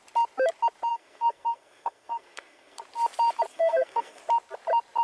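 Rutus Argo NE metal detector giving a rapid run of short target beeps as the coil sweeps over a signal. The beeps jump between a high tone and lower tones: a jumpy, mixed reading where iron in the soil masks the target.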